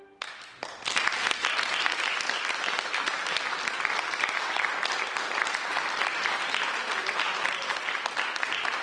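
The last chord of a saxophone quartet dies away in the hall's reverberation, then audience applause breaks out about half a second in and carries on steadily.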